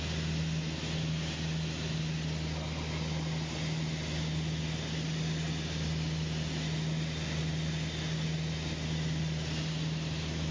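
Cabin drone of a Piper PA-30 Twin Comanche in cruise: its two piston engines and propellers running steadily, a strong low hum with a steady hiss over it.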